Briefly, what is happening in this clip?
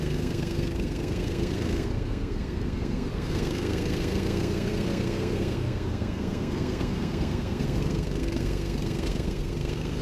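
A 200cc rental go-kart's engine running under the driver, its pitch rising on the straights and dropping again into the corners, over and over.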